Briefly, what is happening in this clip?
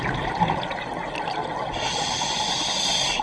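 Scuba diver breathing through a regulator underwater: a hissing inhale through the demand valve.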